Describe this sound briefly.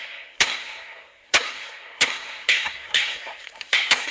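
A semi-automatic pistol with a red-dot sight fired about thirty times during a timed practical-shooting stage. The shots come in quick pairs and short strings, with brief pauses between the groups.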